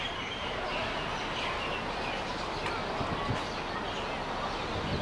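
Small birds chirping in short scattered calls over a steady outdoor background hiss.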